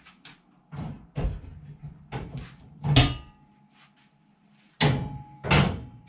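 Knocks and clatter of things being handled and set down on a steel shelving rack: a string of bumps, the loudest about halfway and twice near the end, with a faint ring lingering after them.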